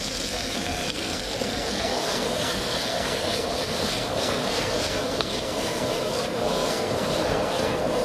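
High-powered propane wok burner running with a loud, steady jet roar while vegetables sizzle and are tossed in the wok. Repeated surges of hiss come as the food is flipped through the flames.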